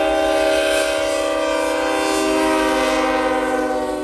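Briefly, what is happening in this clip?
Canadian National diesel freight locomotive's multi-note air horn sounding three blasts, long, short, long, with the lowest note dropping slightly late in the last blast. Under it runs the steady low rumble of the approaching locomotives and train.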